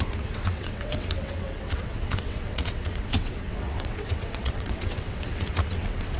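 Typing on a computer keyboard: a run of irregular keystrokes as a line of text is entered.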